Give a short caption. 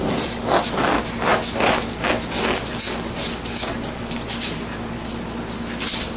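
Bread knife sawing back and forth through the crisp crust of a round Italian loaf, a quick series of crunchy rasping strokes with a few short pauses between cuts.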